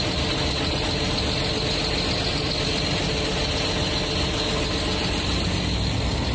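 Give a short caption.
John Deere 850K crawler dozer's diesel engine running steadily at idle.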